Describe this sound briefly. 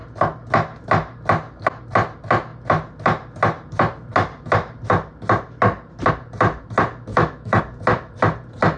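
Chef's knife slicing a cucumber on a wooden cutting board.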